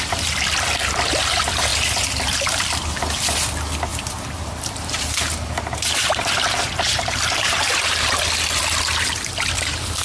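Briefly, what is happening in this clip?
Shallow muddy stream water splashing and trickling as a woven bamboo scoop basket is dragged through it and lifted, water running back out through the weave. Irregular splashes come again and again over a steady low rumble.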